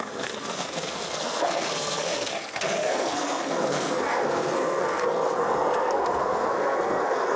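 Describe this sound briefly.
Skateboard wheels rolling over rough asphalt close by, a loud continuous rumble.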